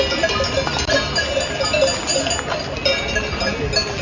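Several livestock bells clanking irregularly, their tones overlapping at different pitches.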